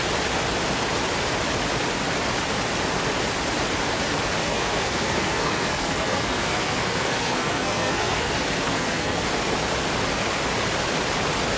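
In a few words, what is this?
waterfall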